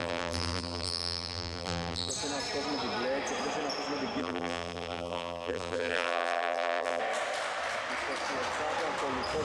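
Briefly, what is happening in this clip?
Basketball bouncing repeatedly on a hardwood gym floor, with players' voices calling out, echoing in a large sports hall.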